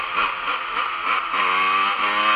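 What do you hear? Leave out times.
Yamaha DT125R's single-cylinder two-stroke engine, with a Doma Racing exhaust, accelerating hard through the gears.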